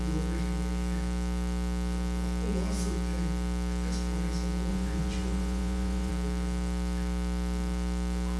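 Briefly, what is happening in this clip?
Steady electrical mains hum with a buzz of many overtones, picked up by the meeting's microphone and recording chain, with faint small clicks and rustles now and then.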